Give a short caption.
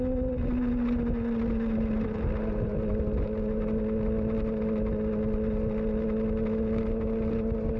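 Sport motorcycle engine running hard at high revs, heard from the bike itself with wind noise. The pitch holds for long stretches and drifts gently up and down.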